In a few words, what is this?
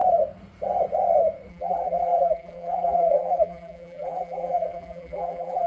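spotted dove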